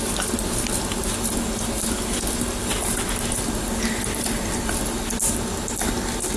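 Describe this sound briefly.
Siberian husky licking and smacking at sticky peanut butter: a long run of small, irregular wet clicks from its tongue and lips, with a few sharper smacks, over a steady low hum.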